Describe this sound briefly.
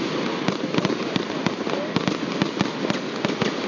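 Fireworks going off in a dense, unbroken barrage.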